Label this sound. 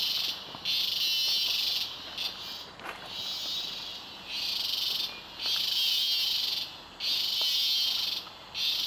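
insect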